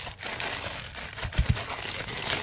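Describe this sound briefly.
Thin clear plastic bags crinkling and crackling as they are handled and rolled by hand around portions of raw naem (Thai fermented pork) mixture.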